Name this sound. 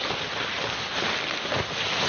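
tent fabric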